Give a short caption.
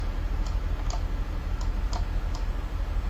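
Computer keyboard keys pressed slowly one at a time.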